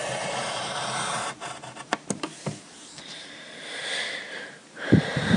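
A drawing tool scratching on paper as a long line is drawn down the sheet: a steady scratch for about a second and a half, then a few light taps and softer strokes, with a louder handling noise near the end.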